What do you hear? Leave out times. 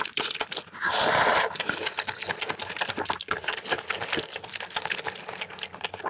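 Close-miked eating of black-bean-sauce noodles: continuous wet chewing with clicks and scrapes of a spoon.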